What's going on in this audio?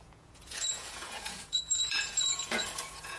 Soundscapes > Other
Metal and plastic shuffled on concrete
Small metal tubes wrapped in plastic shuffled on a concrete floor. Recorded with a Zoom h1n.
tubes, concrete, shuffle, plastic, brush, soft, metal